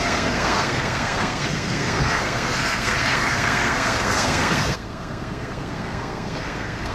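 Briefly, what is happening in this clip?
Steady rushing storm wind with no distinct events.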